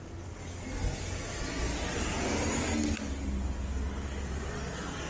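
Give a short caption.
A motor vehicle driving past.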